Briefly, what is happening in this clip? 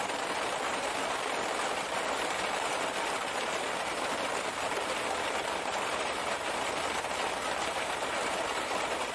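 Floodwater torrent rushing.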